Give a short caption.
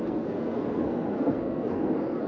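Steady road and engine noise inside a moving car, its tyres rolling on wet asphalt.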